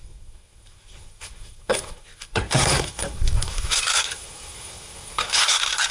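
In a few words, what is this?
tool handling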